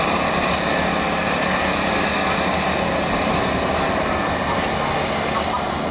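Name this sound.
go-kart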